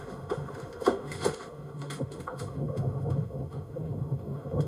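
Low, uneven rumble with a few short knocks about a second in, as a large motor yacht's bow presses into a concrete dock.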